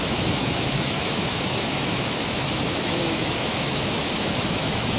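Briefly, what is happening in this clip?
Large waterfall in heavy spate: a loud, steady rush of falling water.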